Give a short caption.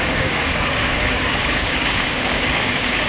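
Steady outdoor ambience of a city construction site: a low rumble under an even hiss, with no distinct events.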